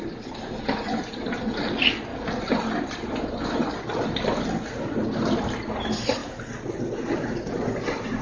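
Dishwasher running a wash cycle with hand dishwashing liquid in it, water rushing and splashing inside as the suds overflow; the wrong soap is what makes the machine foam over. A few knocks sound over the water, the loudest about one and a half seconds in.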